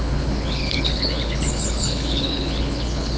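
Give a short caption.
Outdoor ambience: a steady high insect drone.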